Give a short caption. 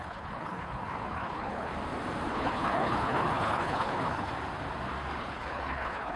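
Distant road traffic.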